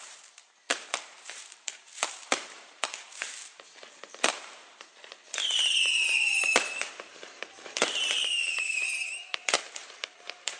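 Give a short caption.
Fireworks display: a run of sharp bangs and crackles from bursting aerial shells.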